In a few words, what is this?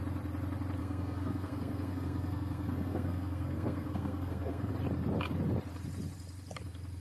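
motorcycle engine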